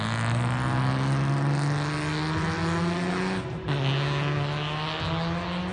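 A drift car's engine revving hard, its pitch rising steadily for about four seconds. It breaks off suddenly and comes back lower, then holds steady and fades near the end.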